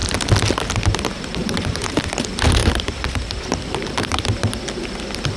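Steady patter of rain: dense, irregular ticks over a noisy hiss, with a louder swell about two and a half seconds in.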